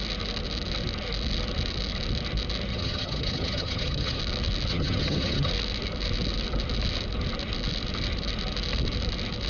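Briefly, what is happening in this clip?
A bicycle in motion heard from a camera mounted on the bike: a steady low rumble of tyres on the path and wind on the microphone.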